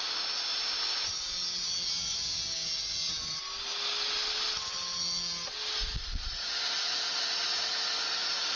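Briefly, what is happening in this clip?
Angle grinder with a thin cutoff disc running and cutting through the metal outer casing of a parking-brake cable, leaving the inner cable intact. The motor's steady whine sits under a loud grinding hiss that eases briefly a few times as the disc comes off the work.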